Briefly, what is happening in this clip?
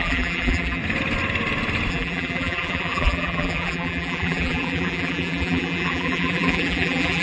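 Racing lawn mower's Briggs & Stratton Vanguard engine running hard, heard from on board.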